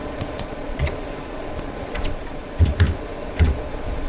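Typing on a computer keyboard: irregular keystroke clicks, with a few heavier strokes in the second half.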